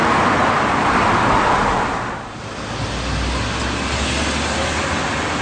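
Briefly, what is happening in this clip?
Street traffic ambience: a steady haze of car and city noise.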